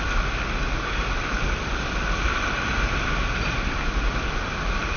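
Surf washing over jetty rocks with wind buffeting the microphone: a steady low rumble and hiss, with a faint constant whine above it.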